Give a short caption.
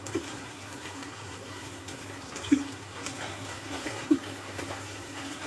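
Semolina-coated fish sizzling steadily as they shallow-fry in oil in a pan, over a steady low hum. A few sharp knocks cut in.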